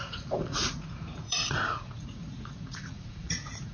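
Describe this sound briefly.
A person chewing and eating soft food, with irregular wet mouth clicks and smacks, and now and then a fork touching the plate.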